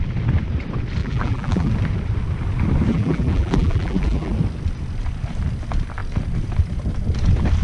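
Mountain bike descending a dry dirt trail at speed: wind buffeting the action camera's microphone, over tyres rolling on dirt and frequent short knocks and rattles from the bike over bumps.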